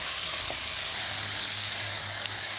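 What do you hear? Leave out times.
Chayote, chayote shoots and chicken sizzling steadily as they are stir-fried and stirred in a hot pan.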